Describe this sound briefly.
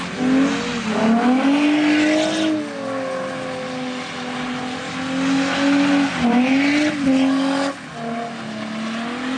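Nissan 350Z's 3.5-litre V6 revving up and down again and again as the car drifts in circles on wet asphalt, with tyres hissing as they slide.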